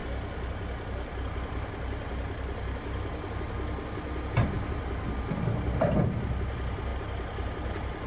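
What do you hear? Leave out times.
A large engine running steadily with an even low throb, with a few short knocks.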